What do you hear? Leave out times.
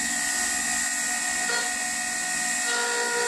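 Electric wood router running at full speed on a pantograph duplicator, its bit cutting into a square lumber blank: a steady high whine over the hiss of the cut.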